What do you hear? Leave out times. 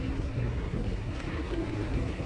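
Steady rush of wind buffeting the microphone while riding a mountain bike on a trail.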